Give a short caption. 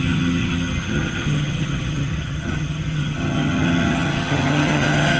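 Sport motorcycle engine accelerating through the gears.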